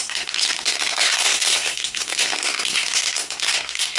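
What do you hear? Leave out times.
Blind-box packaging crinkling and rustling as it is handled and opened, in bursts.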